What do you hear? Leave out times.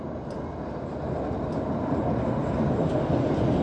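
A rail track-tamping maintenance train runs along metro tracks, coming closer and passing by, its rumble growing steadily louder.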